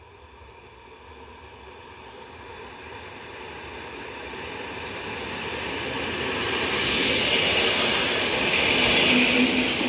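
EN57 electric multiple unit approaching along the station track and passing close by, its wheel and rail noise growing steadily louder throughout. A steady low hum joins in as the cars go past near the end.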